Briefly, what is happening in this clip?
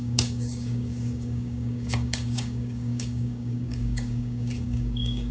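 Scattered small clicks and light paper handling as metal tweezers place a paper sticker on a planner page and it is pressed down.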